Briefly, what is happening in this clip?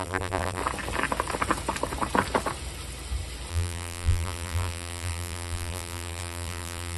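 A pot of radish and kelp broth boiling steadily with a bubbling, pattering sound. Scattered light clicks and a few knocks come through, mostly early on, from wooden chopsticks and ingredients going into the pot.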